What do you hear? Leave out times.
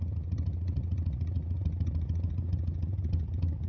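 Motorcycle engine running steadily with a deep, even low hum.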